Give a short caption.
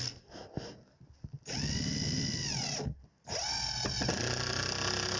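Cordless impact driver driving screws into a 2x4 wooden frame, in three runs.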